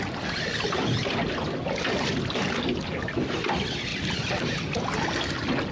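Wind buffeting the microphone over water slapping against the hull of a small boat drifting on a choppy sea, with irregular splashy slaps about every second.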